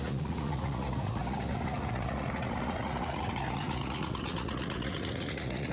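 Modified fifth-generation Chevrolet Camaro's exhaust rumbling loudly and steadily as the car rolls slowly past at low speed and pulls away.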